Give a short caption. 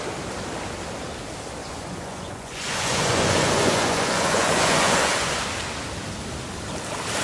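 Ocean surf.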